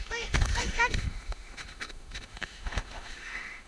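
Handling noise on a model rocket's onboard camera: scattered knocks and rubbing with a low rumble as hands grip and pass the rocket body. Brief high-pitched voices in the first second.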